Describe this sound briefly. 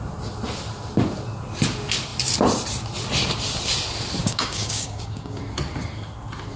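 Screwdriver and hand work on the factory intercooler's charge pipes in a car's engine bay: scattered light clicks, taps and rubbing of metal and plastic parts.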